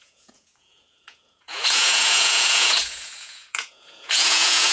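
DeWalt DCD795 18 V brushless hammer drill run free with no load in two short trigger pulls, each about a second long at a steady speed, the first winding down after release. A sharp click comes between the two runs.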